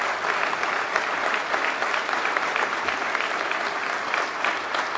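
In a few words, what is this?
applause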